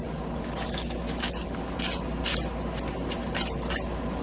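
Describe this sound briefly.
Aluminium baking foil crinkling and tearing in scattered short crackles as it is pulled open with a knife and fork.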